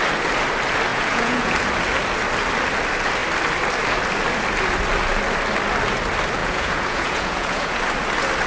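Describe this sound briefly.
Audience applauding steadily.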